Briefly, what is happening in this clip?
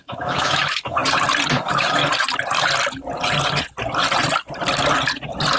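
Electrolux LTM15 15 kg top-load washing machine agitating a load of clothes at its maximum water level: water sloshing and churning in an even rhythm of surges as the agitator works the load.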